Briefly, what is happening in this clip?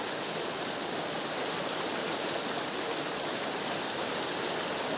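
Steady rush of turbulent water gushing and splashing over stones into a river, with a few brief faint clicks.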